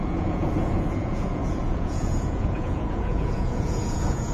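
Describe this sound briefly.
MTR M-Train electric multiple unit heard from inside the car while running: a steady rumble of wheels and running gear.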